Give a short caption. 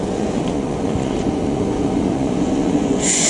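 A motorboat's engine humming steadily out on the lake, slowly growing louder as it comes nearer.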